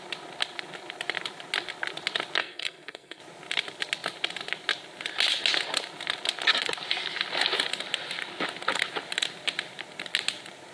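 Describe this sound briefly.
A canoe paddle sweeping through calm lake water in irregular strokes.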